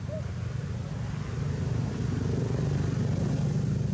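Low, steady engine hum of a motor vehicle, growing louder about one and a half seconds in.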